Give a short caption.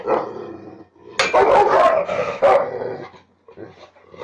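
Caucasian Shepherd Dog barking aggressively, with growling between barks.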